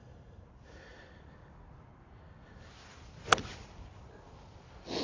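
A 52-degree golf wedge striking the ball once about three and a half seconds in, a single sharp click, on a pitch shot of about 98 yards. A short exhale follows a couple of seconds later.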